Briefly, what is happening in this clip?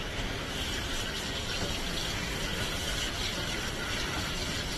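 Water spraying steadily from a handheld bathing sprayer onto a Bedlington terrier's coat in a grooming tub, wetting the dog down before shampooing.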